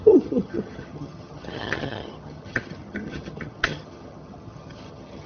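Kitchen knife cutting through watermelon flesh and rind on a plastic cutting board: a soft crunch about two seconds in, then a few sharp clicks of the blade meeting the board.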